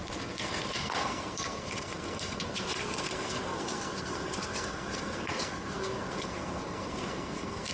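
Scattered metallic clicks and taps of an 8 mm socket on an extension, worked by a screwdriver-style handle, as the engine oil pan's perimeter bolts are loosened, the loudest click about half a second in. A faint steady hum lies underneath.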